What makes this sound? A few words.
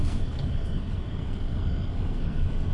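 bus engine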